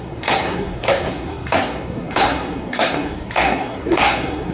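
Footsteps going down tiled stairs at a steady walking pace: eight sharp taps, one step about every 0.6 seconds, each with a short echo off the stairwell.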